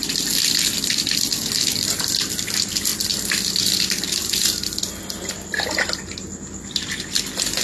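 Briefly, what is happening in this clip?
Water poured from a mug over a person's head, splashing onto concrete.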